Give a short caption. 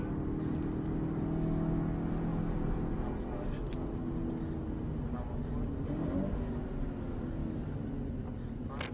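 Volkswagen Golf VII GTI's turbocharged four-cylinder engine, heard from inside the cabin on a circuit lap. Its revs rise and fall as the car brakes, turns and accelerates through the gears of the DSG gearbox, over steady tyre and road noise.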